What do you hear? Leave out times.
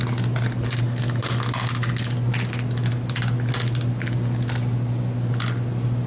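Eating a chocolate caramel square: scattered small clicks, crinkles and chewing sounds.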